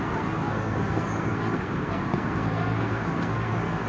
대한민국 서울특별시 서초구 잠원동 73-2 한강 - Han river, Banpo Hangang Park, People, Riding Bicycle
Han river, Banpo Hangang Park, People talking, Riding Bicycle
반포한강공원, 사람들, 자전거